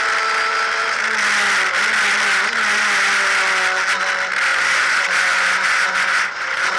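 Renault Clio Cup race car's engine running hard under racing load, heard loud from inside the stripped cabin. Its pitch wavers and shifts through gear changes and corners, and the sound dips briefly twice in the last couple of seconds as the driver lifts.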